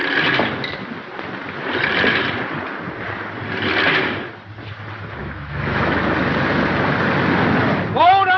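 Storm wind and sea noise surging and easing in gusts about every second and a half, then holding steady. Near the end a man's drawn-out shouted calls rise and fall over it.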